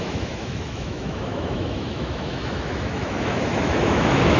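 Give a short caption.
Ocean waves breaking on a beach.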